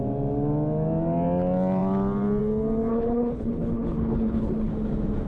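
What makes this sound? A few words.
motorcycle engine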